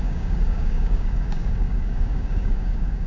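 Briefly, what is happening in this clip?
Car driving, heard from inside the cabin: a steady low road and engine rumble.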